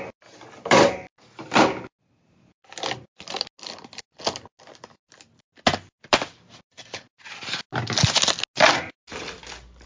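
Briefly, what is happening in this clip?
Snack packages being handled and set into storage bins: foil and plastic snack bags crinkling, with separate clicks and knocks as items are placed, and short pauses between.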